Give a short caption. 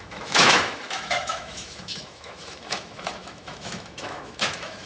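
Old sheet-metal roofing being thrown off a porch roof.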